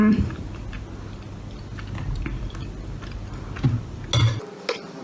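Close-up chewing of soft mantı dumplings in yogurt, opening with a brief hummed 'mmm'. A metal spoon gives two sharp clinks, about halfway through and near the end.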